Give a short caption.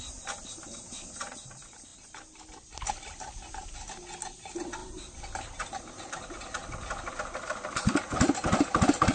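Single-cylinder diesel engine driving a water pump: it runs loudly and steadily.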